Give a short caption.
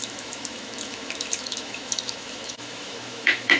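Water dripping and trickling from washed grated potato as it drains out of a glass bowl into a dish, in scattered short drips.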